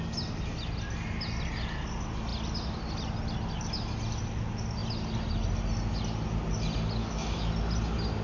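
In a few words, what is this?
bird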